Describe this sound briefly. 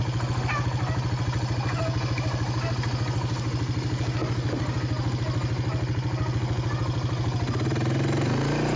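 An ATV engine runs steadily at low speed along a trail, with an even pulsing note.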